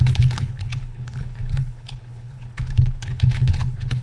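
Computer keyboard typing: two quick runs of keystrokes with a sparser stretch of about a second between them.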